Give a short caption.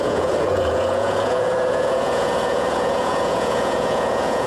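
Diesel engine of a six-wheel-drive trial buggy running hard under load as it climbs a steep dirt slope.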